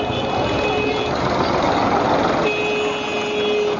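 Hubbub of a dense crowd at an open-air street fair. A steady high tone repeats over it, sounding for about a second at a time: once near the start and again from about three seconds in.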